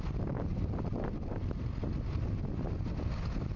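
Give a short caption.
Diesel tractor engines running steadily while a front loader lifts a load of manure, with wind buffeting the microphone as a low rumble.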